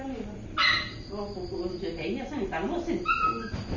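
A dog whining and yelping in wavering, rising-and-falling cries, with one louder, sharper cry about a second in.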